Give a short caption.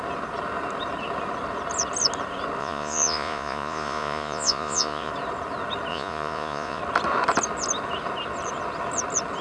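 Wetland ambience: a steady background hum.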